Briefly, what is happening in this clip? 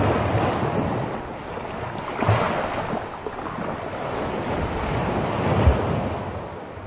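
Ocean surf on a beach.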